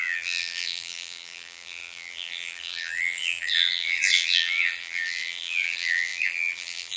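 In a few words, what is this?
birds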